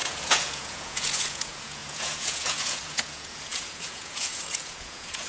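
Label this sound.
rustling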